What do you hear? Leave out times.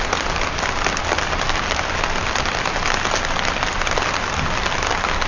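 Heavy rain falling steadily: a dense, even patter of many separate drop hits.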